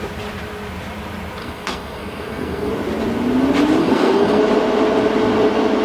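Hobart Handler 120 MIG welder running with its fan on; a sharp click about one and a half seconds in, then a hum that rises in pitch and settles into a steady, louder hum as the trigger is pulled and the output comes alive. The hum is the sign that open circuit voltage is present.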